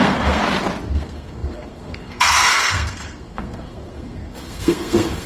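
Dry dog kibble scooped out of a plastic food bin and poured into a metal bowl. There is a rustle of scooping at the start, then a loud rattling pour lasting under a second about two and a half seconds in, and a few knocks near the end.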